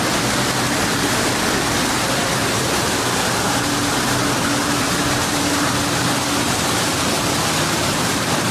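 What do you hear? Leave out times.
Steady rush and splash of fountain water jets falling into an underground lake.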